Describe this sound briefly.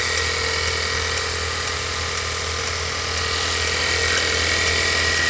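Ford 2.3 L EcoBoost turbocharged four-cylinder engine idling steadily.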